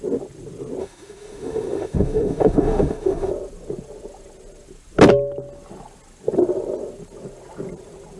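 Muffled underwater noise of a spearfisher moving in a river, uneven and coming and going. About halfway through comes a single loud, sharp crack with a short ring: the speargun firing underwater.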